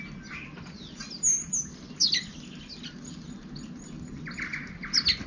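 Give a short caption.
House sparrows and silvereyes (waxeyes) chirping and twittering: many short, high chirps and quick down-sliding notes.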